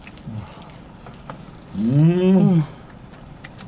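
A man's drawn-out wordless 'mmm' while eating, rising then falling in pitch, a bit under a second long about two seconds in. Light clicks of spoons and chopsticks on bowls and the pot are scattered around it.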